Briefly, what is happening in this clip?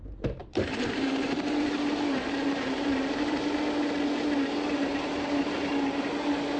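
Vitamix Drink Machine Two-Speed blender crushing ice for a blended drink.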